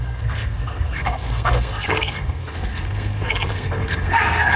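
A dog panting faintly as it runs up, over a low steady rumble. A thin, high whine starts near the end.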